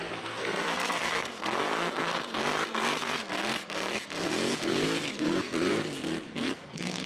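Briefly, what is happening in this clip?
A Lexus drift car's engine revving hard as it spins its rear tyres in a smoky drift, with tyre squeal.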